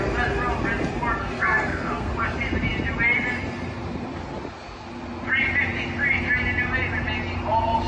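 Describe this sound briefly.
Metro-North Kawasaki M8 electric multiple-unit train pulling out and rolling past at close range: a steady rumble of wheels and running gear with a high whine.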